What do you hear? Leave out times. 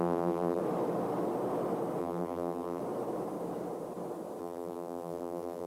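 Jet airliner engines.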